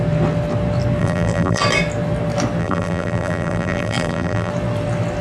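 A metal spoon stirring beef in thick gravy in a metal cooking pot, clinking against the pot a few times, loudest about one and a half seconds in, over a steady low hum.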